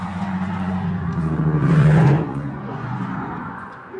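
A motor vehicle passing by: a low engine hum grows to its loudest about two seconds in and then fades away.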